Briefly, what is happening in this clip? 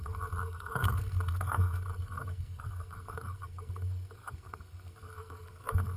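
Muffled wind rushing and buffeting against a high-altitude balloon's payload camera.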